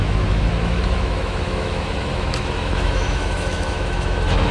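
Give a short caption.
Off-road 4x4's engine running under load, its revs rising and falling.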